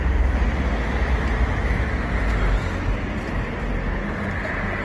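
Street traffic noise: a low rumble with a steady hiss that slowly fades.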